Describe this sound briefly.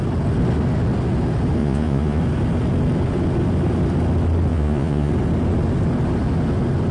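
Steady, loud, deep drone of a turboprop airliner's engines and airflow, heard inside the passenger cabin during the descent.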